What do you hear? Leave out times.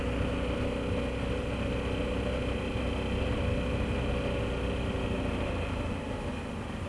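BMW F650GS Dakar's single-cylinder engine running steadily as the motorcycle rides along, with a constant low rumble.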